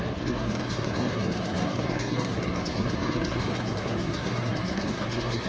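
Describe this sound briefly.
Diesel locomotives idling: a steady low engine hum that does not change, with a couple of short knocks.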